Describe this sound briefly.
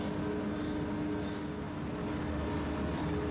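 Station machinery of a 1986 Montaz Mautino detachable gondola running: a steady hum with a strong held tone, with occasional short clicks and clanks as cabins pass through the station.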